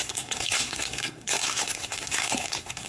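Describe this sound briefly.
Foil wrapper of a 2019-20 Panini Mosaic NBA trading-card pack crinkling and tearing as it is handled and ripped open by hand.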